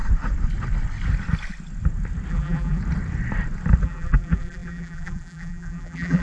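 Wind buffeting the microphone as a low rumble, with scattered short knocks and bumps against the aluminum jon boat.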